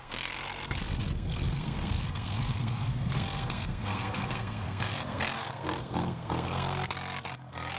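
Off-road Jeep's engine revving hard, the revs rising and falling, as its tires churn through deep powder snow with a rush of spraying snow.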